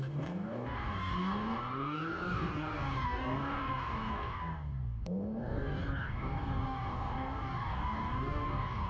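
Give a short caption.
BMW M3 doing donuts: its tyres squeal continuously while the engine revs up and down.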